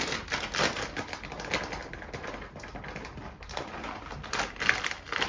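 Paper treat bag rustling and crinkling as it is handled and a hand digs into it, a quick irregular run of crackles.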